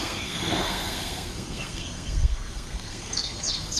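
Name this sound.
birds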